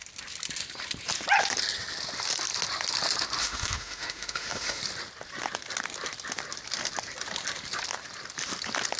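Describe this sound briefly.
Podenco hunting dogs yelping.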